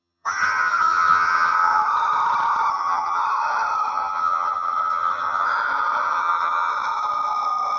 Speech > Solo speech
ryk - scream
recorded at mobil phone
phone, scream, voice